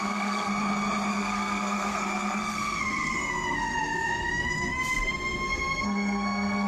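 Fire engine siren wailing, its pitch sagging and then climbing back about halfway through. A lower steady tone sounds with it at the start and comes back about a second before the end.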